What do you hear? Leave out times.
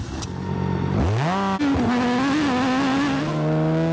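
BMW K1600GT's inline-six engine in cut-together clips. It runs at a few steady pitches that change abruptly.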